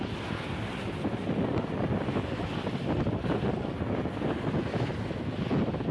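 Wind buffeting the microphone over choppy river waves, with water slapping and splashing against the side of a moving boat. The rushing noise is loud and uneven, with no clear engine tone.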